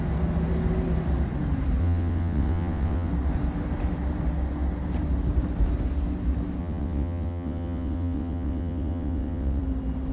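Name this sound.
bus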